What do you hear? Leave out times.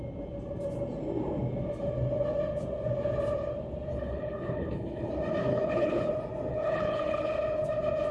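Shenzhen Metro Line 1 train running on elevated track, heard from inside the car: a steady low rumble with occasional clicks.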